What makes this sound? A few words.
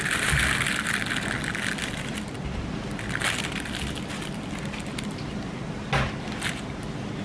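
plastic packaging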